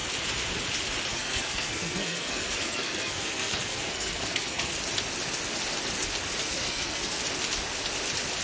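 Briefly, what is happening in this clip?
Heavy rain falling steadily, an even hiss of water on roofs and pavement.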